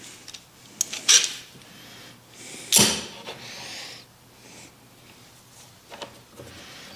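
Steel bar clamps being set and tightened across a glued-up cutting board: scattered metallic clicks and clanks, the loudest a sharp clank about three seconds in with a short rustle after it.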